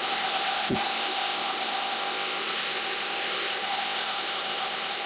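Workshop vacuum running with a steady whine as its hose sucks milling chips off a CNC router's bed, with one short knock about a second in.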